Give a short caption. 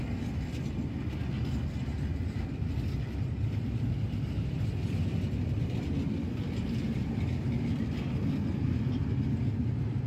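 Freight train of empty stake flat wagons rolling past close by: a steady, loud low rumble of steel wheels on the rails.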